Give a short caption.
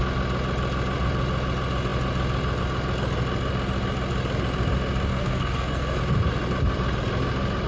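LS tractor's diesel engine running steadily.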